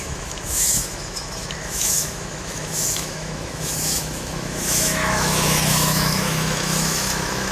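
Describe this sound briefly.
A motor vehicle passing on a wet road.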